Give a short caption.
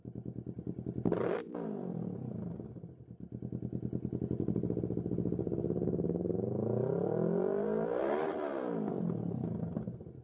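Kawasaki Z650 parallel-twin engine running through a Lextek YP4 aftermarket silencer, with the bike stationary.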